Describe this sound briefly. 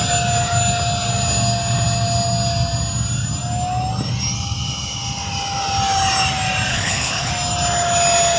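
E-flite Habu SS 70 mm electric ducted-fan jet, running on a 6S battery, whining steadily as it flies overhead, its pitch rising slightly and easing back as it passes.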